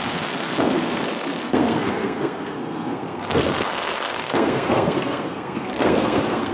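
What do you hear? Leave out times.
Aerial firework shells bursting one after another at a fireworks display: dozens of sharp bangs at irregular spacing, over a continuous crackling rumble of burning stars.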